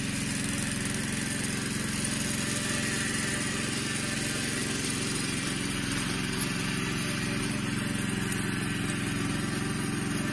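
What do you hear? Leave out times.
Engine of a Yağmur YET 300 two-wheel walking tractor (patpat) running steadily.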